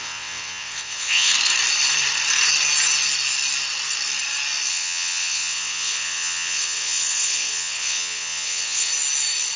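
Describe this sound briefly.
An electric power tool sanding the rusty metal underside of a go-kart.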